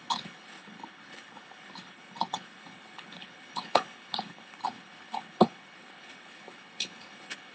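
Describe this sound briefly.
A dog gnawing on a bone: irregular sharp clicks and crunches of teeth on the bone, with short pauses between.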